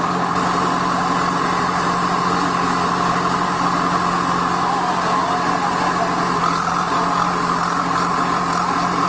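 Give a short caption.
Diesel engines of heavy construction machinery running steadily: an unbroken drone that holds the same pitch, with no revving.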